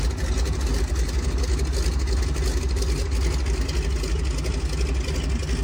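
de Havilland Canada DHC-2 Beaver floatplane's radial engine and propeller running as it taxis on the water: a loud, steady drone that cuts off suddenly near the end.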